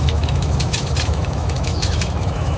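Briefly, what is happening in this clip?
BBQ rub shaken from a shaker bottle, the granules pattering in quick, irregular ticks onto raw pork ribs on a wire rack over a foil-lined tray. A steady low rumble runs underneath.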